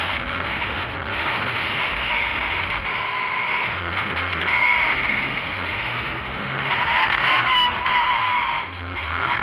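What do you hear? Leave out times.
Compact demolition-derby car's engine, heard loud from inside the car, running hard and revving up and down several times over a steady mechanical racket.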